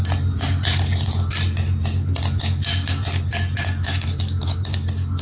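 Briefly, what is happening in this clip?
Metal spoon clinking and scraping against a ceramic bowl while stirring a thick sauce, in quick irregular clinks, over a steady low hum.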